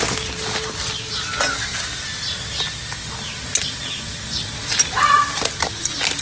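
Scattered sharp clicks and crinkles from a woven plastic sack being handled, with two short chirps, one near one and a half seconds in and one near four and a half seconds in.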